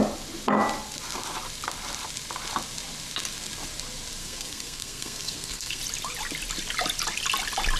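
Pearl couscous sizzling faintly as it toasts in an electric pressure cooker on sauté, with two loud knocks near the start. Near the end, chicken broth starts pouring from a carton into a glass measuring cup, splashing and glugging.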